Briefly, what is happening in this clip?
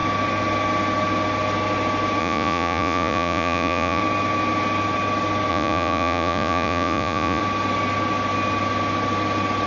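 Metal lathe running steadily with a 4-jaw chuck spinning, a constant whine over a hum.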